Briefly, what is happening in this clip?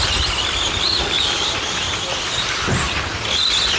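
Electric 2wd short-course RC trucks racing on a dirt track, their motors whining high and rising and falling with the throttle.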